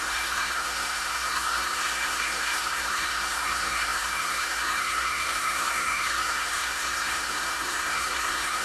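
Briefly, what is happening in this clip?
Hand-held hair dryer running steadily, a rush of air with a steady high whine, blown onto a freshly painted wooden box to dry the wet metallic pewter paint.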